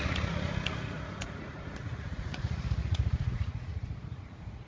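A small vehicle engine running close by, its low rumble swelling at the start and again about three seconds in, with a few sharp clicks over it.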